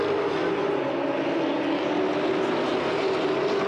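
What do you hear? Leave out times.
A field of short-track race trucks running together around the oval, their engines blending into a loud, steady drone with several pitches drifting slowly as the pack circulates.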